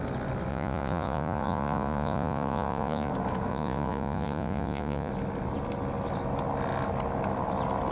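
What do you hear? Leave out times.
Steady hum of a boat engine running.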